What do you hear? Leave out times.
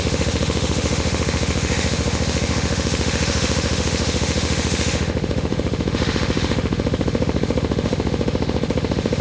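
Large circular saw blade of a homemade sawmill ripping lengthwise through a dry teak log, a steady machine drone under the continuous noise of the cut. The sound drops a little in level and changes character late on.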